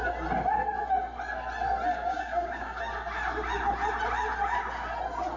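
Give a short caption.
A roomful of people laughing together on purpose in high, bird-like voices, a laughter yoga exercise. Many voices overlap continuously throughout.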